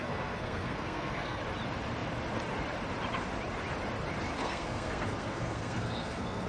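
Steady low rumble of a train pulling away in the distance, its rear car receding down electrified track behind an AEM-7 electric locomotive, with faint short chirps scattered over it.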